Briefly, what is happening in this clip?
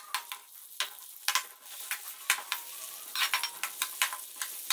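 Sliced onions sizzling as they fry in hot oil in a metal pot, while a metal spoon stirs them and scrapes and clicks against the pot again and again.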